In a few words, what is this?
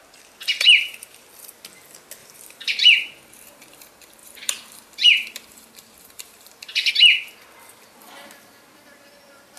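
meat slapping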